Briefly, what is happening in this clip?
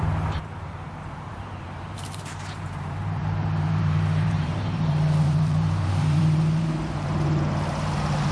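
A road vehicle passing by.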